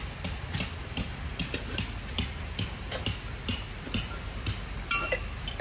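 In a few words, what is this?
metal clinks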